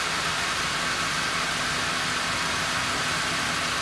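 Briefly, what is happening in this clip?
Band sawmill running steadily while it saws a monkeypod (rain tree) log.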